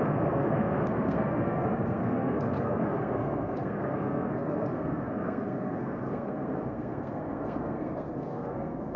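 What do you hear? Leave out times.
Twin-engine jet airliner passing low overhead on approach with its landing gear down.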